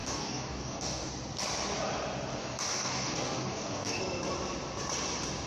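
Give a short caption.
Badminton rally.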